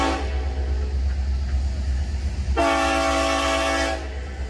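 Union Pacific 1943's SD70ACe five-chime air horn blowing for a grade crossing: the tail of one long blast ends about half a second in, then a short blast of just over a second follows, over the low rumble of the approaching train.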